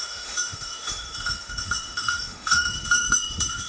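Bell on a pointer's collar ringing in quick, irregular jingles as the dog moves, over rustling in dry leaf litter. The bell sounding without a break means the dog is still moving, not standing on point.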